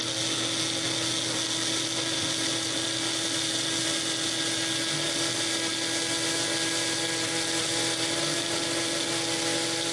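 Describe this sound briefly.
Personal drink blender with an upside-down cup running steadily at one pitch, crushing ice with milk and chocolate chips.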